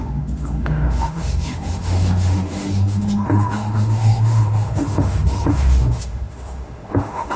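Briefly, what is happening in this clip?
Fingers rubbing charcoal into drawing paper to blend the shading: a faint, soft scuffing.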